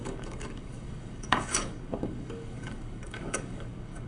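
Light metal clicks and clinks of small steel parts as a screw and lever are taken off the frame of a 1920s Monroe mechanical calculator, with one sharper click about one and a half seconds in.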